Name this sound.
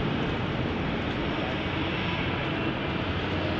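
jet engine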